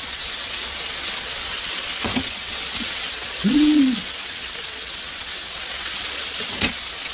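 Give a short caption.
Slices of beef sizzling steadily on a perforated tabletop grill pan, with three sharp clicks of metal tongs against the pan as the meat is turned.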